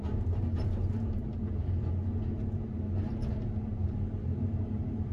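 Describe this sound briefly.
Diesel engine of a Tigercat 234 knuckleboom log loader running steadily at a constant speed.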